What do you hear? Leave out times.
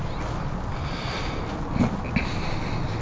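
Steady low outdoor background rumble, the sound of wind on the microphone, with a few faint clicks.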